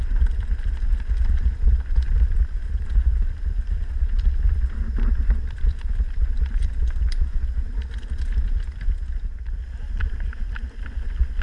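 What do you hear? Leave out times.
Wind rumble on a mountain bike's camera microphone while riding a dirt singletrack, with the bike rattling and knocking over bumps in the trail.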